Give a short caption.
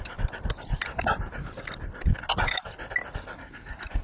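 A man breathing hard and panting as he heaves on a pipe cheater bar, with the clicks and knocks of the ratchet and steel on heavily rusted plow bolts.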